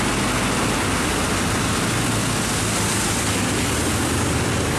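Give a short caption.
Heavy rain hissing steadily.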